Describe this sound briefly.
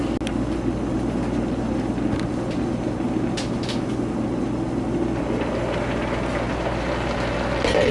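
Chicken sausage and vegetables sizzling steadily in a wok.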